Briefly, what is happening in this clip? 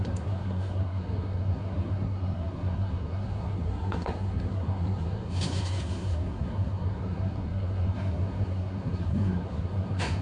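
Small handling sounds of food being threaded onto bamboo skewers over a plate.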